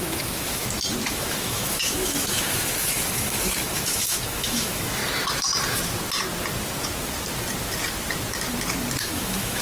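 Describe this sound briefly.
A scraper blade against the engine block's water pump mounting face gives a few scattered sharp clicks and light scrapes as it picks off masking tape, over a steady background hiss.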